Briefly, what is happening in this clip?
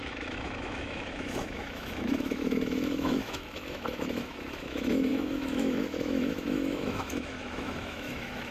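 Motorcycle engine running as it is ridden over rough creek-bed ground, the throttle opened in several short bursts between steadier running, with a few knocks.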